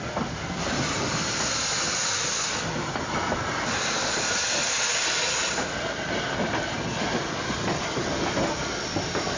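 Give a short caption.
Steam locomotive moving slowly past at close range.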